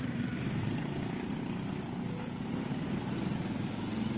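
Small motorcycle and scooter engines running as they pass close by, a steady low drone that grows a little louder near the end.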